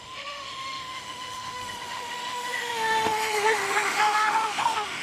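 Graupner GTX 650 brushless outboard motor on a radio-controlled boat, whining steadily at speed. It grows louder as the boat runs in close, its pitch sagging slightly, with the hiss of the hull and spray across the water rising alongside it.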